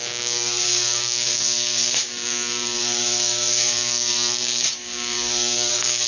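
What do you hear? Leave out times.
Jacob's ladder high-voltage arc between copper-rod electrodes, fed by a 15,000-volt neon sign transformer. It gives a loud, harsh electrical buzz with a crackling hiss.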